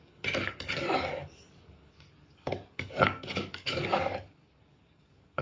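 Metal spoon scraping and clinking against a stainless steel bowl while tossing a leafy salad, in three bursts: a short one about half a second in, a longer one from about two and a half seconds in, and a brief one near the end.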